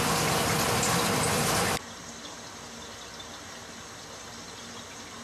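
Steady water noise from a running aquarium filter, with a faint hum under it; about one and a half seconds in it drops abruptly to a much quieter steady hiss and hum.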